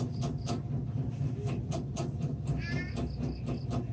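Colored pencil scratching on paper in quick, repeated shading strokes over a steady low hum. A brief high-pitched call sounds about three seconds in.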